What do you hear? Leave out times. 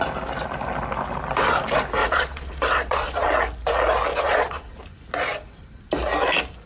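A metal spoon stirring thick ground masala paste into a metal pot of cooked vegetables and dal, in uneven strokes with wet scraping and light clinks against the pot.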